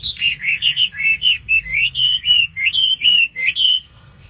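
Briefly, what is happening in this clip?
Chinese hwamei singing long, varied phrases of rapid rising and falling notes.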